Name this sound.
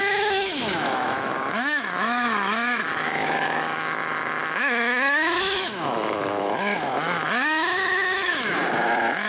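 nitro RC engine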